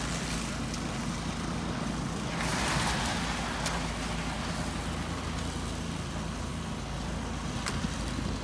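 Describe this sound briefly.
Diesel engines of road-paving machines, an asphalt paver and a tandem roller, running with a steady low drone. A few sharp clicks and short bursts of noise come over it.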